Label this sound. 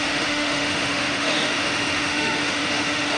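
engine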